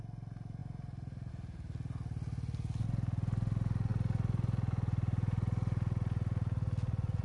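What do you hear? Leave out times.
Engine of a small Suzuki step-through motorbike running and getting louder as it approaches.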